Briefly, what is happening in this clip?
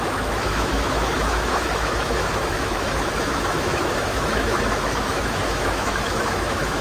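Shallow mountain river flowing over a gravel bed: a steady rush of running water.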